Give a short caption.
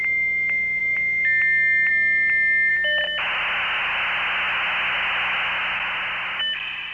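Dial-up modem handshake.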